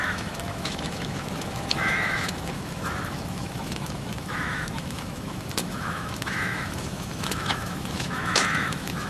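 Crows cawing in the background, a dozen or so short calls spaced about a second apart over faint outdoor ambience.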